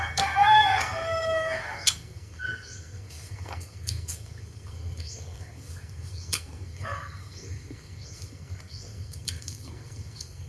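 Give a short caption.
A rooster crowing.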